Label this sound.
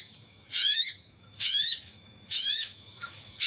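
sunbird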